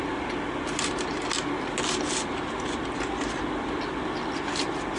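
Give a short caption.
Eating sounds: chewing and scattered small clicks as wooden chopsticks pick sushi rolls from a clear plastic tray, over a steady background hum.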